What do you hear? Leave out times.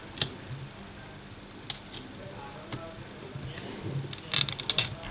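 Several short crackles and clicks as a smartphone display module is pulled away from its plastic frame and adhesive.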